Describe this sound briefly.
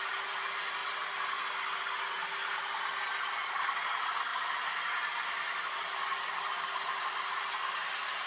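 OO gauge model trains running on the track: a steady whirring rattle of locomotive motors and wheels on rail, growing louder in the later part as a train passes close.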